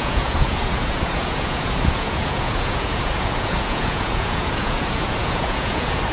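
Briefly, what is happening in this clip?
Shallow, stony river flowing over rocks as a steady rush. Over it, crickets chirp in a fast, even, high-pitched pulse.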